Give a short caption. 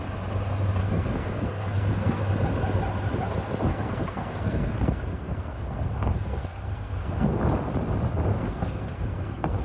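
Small crawler bulldozer's diesel engine running steadily under load while its blade pushes and spreads a pile of gravel.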